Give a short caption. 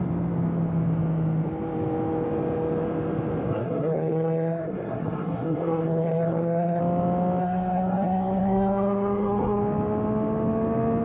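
Triumph Street Triple RS 765 cc inline three-cylinder engine running through an Akrapovic slip-on exhaust, heard onboard while riding over wind rush.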